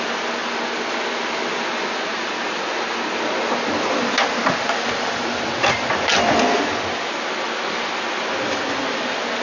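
Kitchen drawers with chrome handles being pulled open and pushed shut, giving a few sharp knocks and clicks about halfway through, over a steady background hiss.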